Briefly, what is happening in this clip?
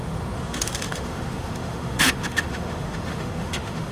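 Outdoor background ambience: a steady low rumble with a faint, continuous high-pitched pulsing whine. A few brief clicks sound over it.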